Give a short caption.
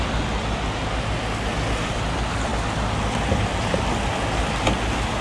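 Steady rushing of river water, with a low rumble and a few faint small knocks.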